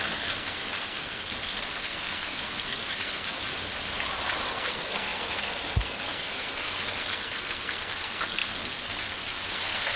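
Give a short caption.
Hail mixed with heavy rain pelting pavement and lawn.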